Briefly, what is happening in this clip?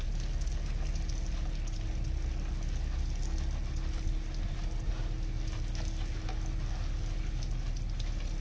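Wash mitt rubbing over the wet bodywork of a Land Rover Defender, with water dripping and pattering onto paving in faint scattered ticks, over a steady low rumble and hum.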